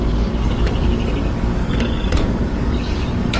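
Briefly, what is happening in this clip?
Hands and tools working on an outdoor air-conditioner condenser cabinet: a steady low hum with a few scattered clicks.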